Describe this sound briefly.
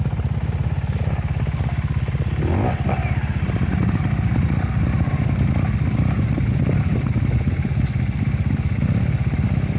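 Trials motorcycle engines running at low revs, with short blips of throttle as the bikes are turned on dirt.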